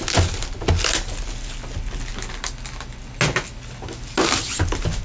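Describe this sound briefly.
Crinkling of foil trading-card pack wrappers and rustling of cardboard as packs are pulled out of 2021 Panini Phoenix football hobby boxes, with scattered sharp taps and clicks of the boxes being handled.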